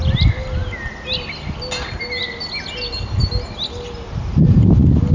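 Small garden birds chirping and singing, with short high calls scattered throughout. Irregular low rumbles run underneath, loudest about four and a half seconds in.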